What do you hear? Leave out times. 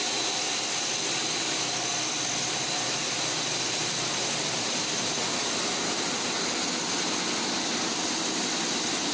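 Fortified rice kernel production-line machinery running: electric motors and fans make a steady drone, with a couple of constant high-pitched whines over it.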